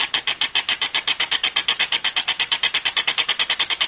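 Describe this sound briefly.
Small home-built poppet-valve engine running on compressed air with a four-lobe cam, so it gives one exhaust puff every stroke.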